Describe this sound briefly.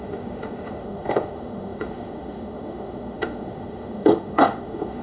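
A few sharp clicks and knocks of a radio bezel being handled and fitted back onto the radio: scattered light ones.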